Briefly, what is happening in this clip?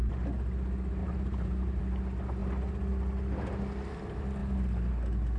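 Small fishing boat's motor running steadily at trolling speed, a low hum, with water rushing along the hull and wind.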